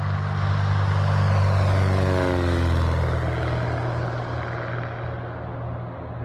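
Single-engine propeller airplane taking off at full power and passing close by, loudest about one and a half seconds in, its pitch dropping as it goes past, then fading as it climbs away.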